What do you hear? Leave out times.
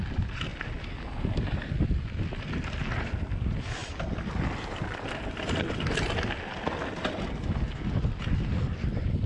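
Wind rumbling on the microphone of a mountain bike being ridden over a gravel trail, with the tyres crunching and the bike rattling over bumps in irregular clicks.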